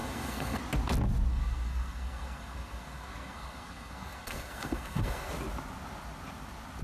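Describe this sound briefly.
Handling noise from a phone being set up inside a car.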